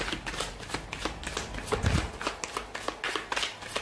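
A deck of tarot cards being shuffled by hand: a quick, irregular run of soft card clicks and flicks, with a dull low knock about halfway through.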